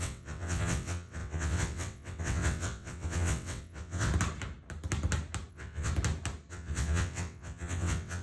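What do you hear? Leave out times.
A Title Boxing Super Speed Bag is punched continuously with alternating fists. It makes a rapid, even rattle of knocks as the leather bag rebounds off the wooden platform, with a deeper thud recurring in a steady rhythm.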